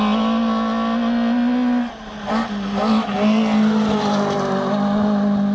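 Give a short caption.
Rally car engine at high revs as it approaches and passes close by.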